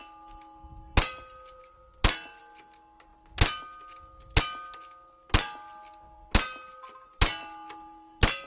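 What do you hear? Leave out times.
Gunshots, each followed at once by the ringing clang of a hit steel target, with the targets ringing at different pitches.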